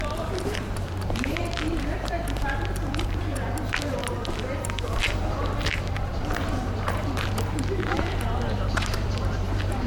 spring evening, birds, passers by, people talking, stony streets, yard ...
Venezia, Italy, 6 May 2015